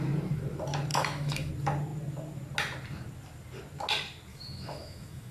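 Metal spoon stirring chicken in a buttermilk marinade in a glass bowl, with a handful of light clinks against the glass, the sharpest about four seconds in, over a steady low hum.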